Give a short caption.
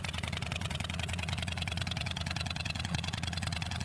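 Harley-Davidson Dyna Street Bob's Twin Cam V-twin idling steadily through Vance & Hines Short Shots exhaust: a really loud, even rumble.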